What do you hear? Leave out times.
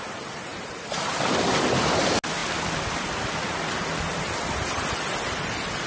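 Sea surf washing over a rocky shoreline, a steady rush of water noise.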